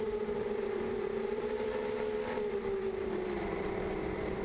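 Beecrazy Daredevil FPV racing quadcopter's electric motors and propellers whining in flight, several close tones drifting up and down in pitch as the throttle changes, dipping briefly near the end.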